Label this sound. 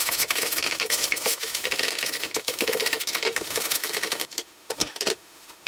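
scrubbing brush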